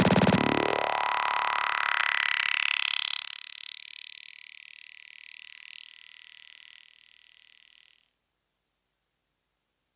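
Techno track closing out a DJ mix. The kick drops out and a rising filter sweep strips away the bass over about three seconds. The thin high end that remains fades out and stops about eight seconds in.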